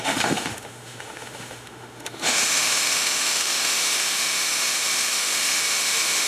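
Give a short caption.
Cordless jigsaw cutting through tile. After a few scattered clicks and knocks.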